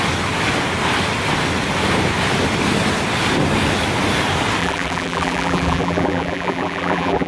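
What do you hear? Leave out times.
Eurostar high-speed train running through the station at speed without stopping.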